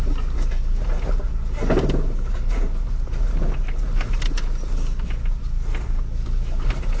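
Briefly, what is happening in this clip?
Ford Bronco driving slowly over a rocky dirt trail: a steady low rumble of engine and tyres, with scattered knocks and rattles from the rough ground.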